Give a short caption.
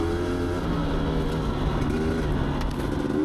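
Husqvarna TE250i two-stroke single-cylinder enduro motorcycle engine being ridden on a trail, its pitch rising and falling constantly with the throttle as it revs up and backs off.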